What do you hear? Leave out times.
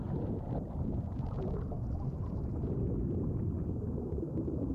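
Underwater ambience in a shallow reef lagoon: a steady low rumble of moving water with faint scattered clicks.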